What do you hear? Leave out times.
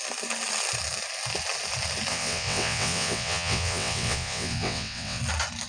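Garlic and dried red chillies sizzling steadily in hot oil in a metal kadai, with a steel spatula stirring and scraping against the pan in scattered clicks.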